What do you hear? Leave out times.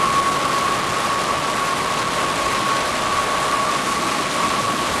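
Steady rushing wind noise from tornado storm footage, with a faint steady high tone running through it.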